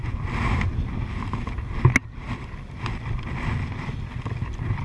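Double-bladed kayak paddle strokes swishing and splashing in the water beside an inflatable kayak, over a steady low rumble. A sharp knock about two seconds in.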